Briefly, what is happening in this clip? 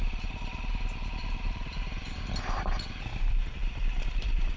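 Honda CRF250L's single-cylinder engine running at low revs.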